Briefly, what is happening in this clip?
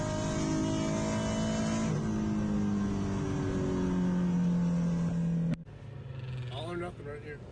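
Modified Nissan VQ37 V6 at full throttle heard from inside the car.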